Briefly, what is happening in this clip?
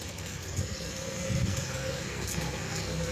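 Small birds chirping in the background.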